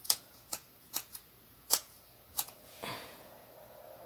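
Light, sharp clicks of fingernails tapping and pressing on a paper planner page, about six spread unevenly over the first three seconds, then a soft brushing of hand on paper a little after three seconds.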